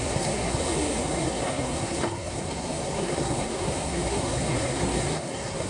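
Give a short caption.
Vegetables sizzling in a wok over a gas burner, with a steady hiss and a few sharp knocks of the metal ladle against the wok.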